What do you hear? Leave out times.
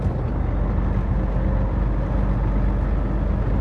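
Inside a semi-truck cab while driving: the diesel engine's steady low drone with road noise.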